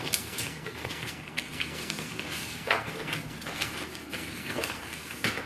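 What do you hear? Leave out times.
Crinkling plastic cello bag and rustling paper mailer being handled and folded while a sticker order is packed, in irregular crackles and light taps.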